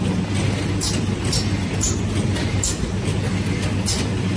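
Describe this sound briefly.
Automatic tin-can powder filling line running: a steady low machine hum from the conveyor and filler drive.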